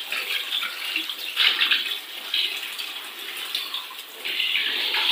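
Water running from a tap into a sink, faint and uneven, surging louder every second or so.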